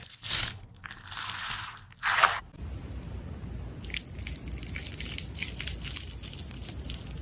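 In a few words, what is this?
slime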